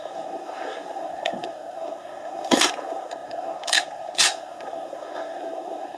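KJ Works Xcelerator gas blowback airsoft pistol firing three sharp shots, one about a second after the first and the last half a second later, each with the clack of the slide cycling, preceded by a faint click.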